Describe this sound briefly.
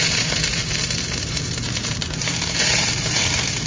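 Fat sizzling and spitting as it melts in a hot cast-iron skillet.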